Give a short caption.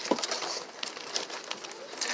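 A litter of American Pit Bull Terrier puppies scuffling and scrabbling on wooden deck boards as they tug at a cloth.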